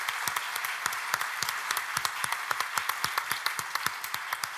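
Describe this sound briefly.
Audience applauding.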